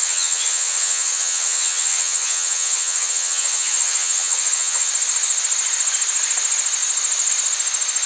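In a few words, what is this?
insects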